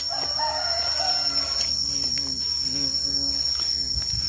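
A steady high-pitched insect drone, with faint pitched sounds coming and going underneath.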